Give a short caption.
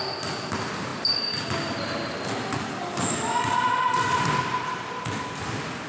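Basketball dribbled on a hardwood gym floor, irregular bounces echoing in the hall, with sneakers squeaking on the floor a few times.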